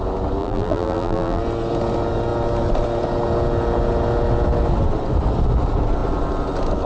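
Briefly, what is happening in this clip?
Gilera Stalker 50 cc two-stroke scooter engine running at high revs on a bumpy dirt track. Its pitch drops as the throttle eases a few times.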